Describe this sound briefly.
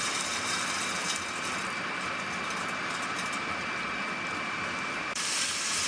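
A steady machine-like drone with a constant high-pitched whine running through it, unchanging in level.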